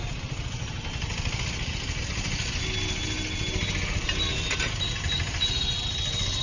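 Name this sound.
traffic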